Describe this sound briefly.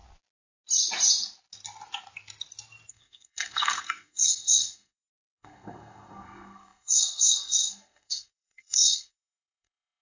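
Rusty metal parts handled in a plastic tub.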